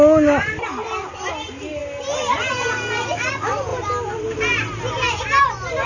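Children's voices chattering and calling out over one another, high-pitched and overlapping.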